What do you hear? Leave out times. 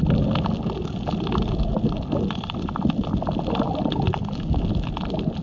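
Muffled underwater sound from a submerged camera: water gurgling and rumbling.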